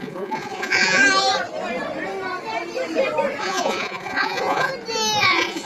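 High-pitched calls from young children, one about a second in and a louder one near the end, over a steady background of other voices.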